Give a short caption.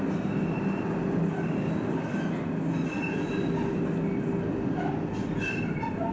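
Docklands Light Railway train heard from inside the car while it runs along the elevated track: a steady rumble and motor hum.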